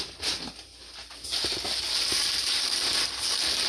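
Plastic bags and clothing rustling and crinkling in irregular surges as items are handled and set down into a cardboard box.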